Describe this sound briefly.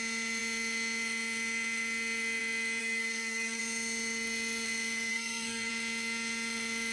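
Thunder Tiger Raptor 30 RC helicopter's small two-stroke glow-fuel engine and rotor running as it hovers low over the ground: a loud, steady whine that holds one pitch.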